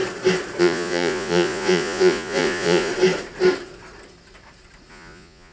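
Model steam locomotive sound box playing steam chuffing for an N gauge train, about three chuffs a second with hiss, fading away about three and a half seconds in.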